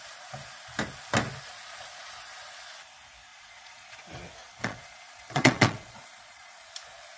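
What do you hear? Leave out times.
Shaved beef sizzling steadily in a hot nonstick skillet.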